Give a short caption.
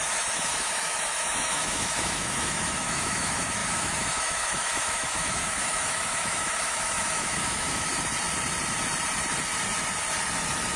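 Hand-held plastic extrusion welder running steadily while it extrudes a weld bead onto an HDPE liner seam: an even hiss with a steady motor whine.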